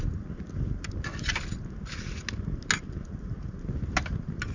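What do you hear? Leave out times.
Wood fire crackling.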